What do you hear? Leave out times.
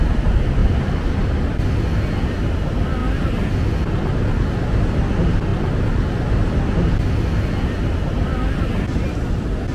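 Steady outdoor wash of sea surf breaking on rocks, mixed with wind on the microphone, with faint voices of people nearby.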